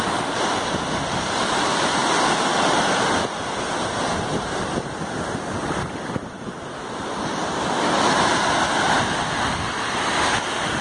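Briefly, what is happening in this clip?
Surf breaking and washing up a sandy beach, a steady wash that swells louder as each wave comes in, with wind buffeting the microphone.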